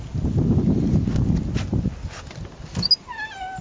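Metal hinge of a Little Free Library's glass-fronted wooden door squeaking as the door is swung open: one squeal falling in pitch, about three seconds in. It comes after a couple of seconds of low rumbling noise.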